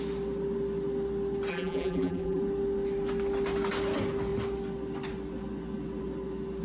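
Steady one-note hum of a running kitchen appliance, with light handling noise: a few knocks and clatters about three and a half seconds in, as utensils and ingredients are picked up.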